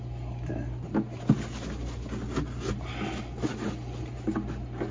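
Hands scrubbing the inside of a Levoit LV600S humidifier's plastic water tank with a towel: faint rubbing with scattered light plastic clicks and knocks, over a steady low hum.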